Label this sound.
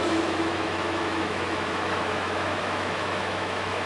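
diesel engine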